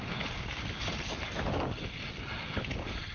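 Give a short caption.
Mountain bike rolling fast along a forest dirt trail and across a wooden boardwalk.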